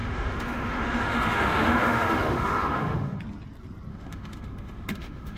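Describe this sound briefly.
A vehicle driving past on a hail-strewn highway.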